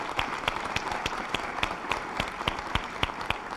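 Audience applauding, with a steady run of sharper single claps standing out above the rest, about three and a half a second.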